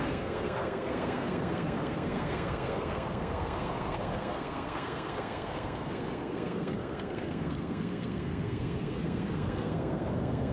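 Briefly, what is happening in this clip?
Ocean surf washing in foamy shallows around the listener, with wind buffeting the microphone; a steady, loud rush of water.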